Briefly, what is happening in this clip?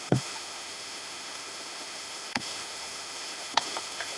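Steady rain falling in a pine forest, a soft even hiss, with a scattering of sharp taps from large drops landing close by.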